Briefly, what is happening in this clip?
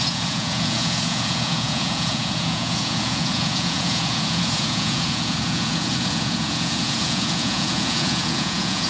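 Claas Lexion 760 combine harvester running under load as it cuts and threshes wheat: a steady drone of its engine and threshing machinery that does not change.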